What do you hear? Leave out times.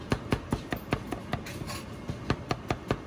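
Chinese cleaver rapidly slicing garlic cloves.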